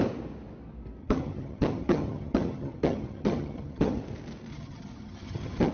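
Aerial fireworks bursting overhead in a quick, uneven series of about ten sharp bangs, each followed by a short echo. There is a lull of more than a second past the middle before the bangs resume.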